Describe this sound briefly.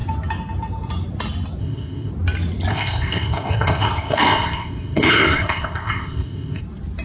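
Coconut water poured from a stainless steel milk pitcher into a glass, trickling and splashing, with a few sharp knocks.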